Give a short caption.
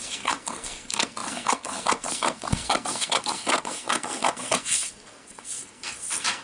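Scissors cutting through brown pattern paper.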